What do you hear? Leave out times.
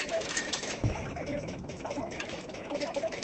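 Console table being assembled: a dense run of light clicks, taps and rustles as the metal frame and tabletop are handled.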